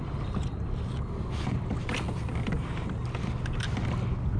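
Kayak riding on choppy water: water sloshing against the plastic hull and wind on the microphone, with a few light knocks of gear on the boat.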